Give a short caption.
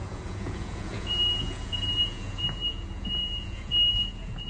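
Passenger train door warning signal.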